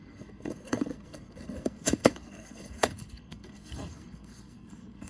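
Cardboard toy box being handled and opened from the bottom: a run of sharp clicks and taps as the flaps are pulled open, loudest about two seconds in.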